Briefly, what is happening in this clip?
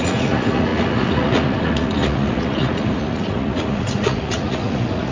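Metal fork and spoon clinking against a ceramic bowl while instant noodle soup is slurped and eaten.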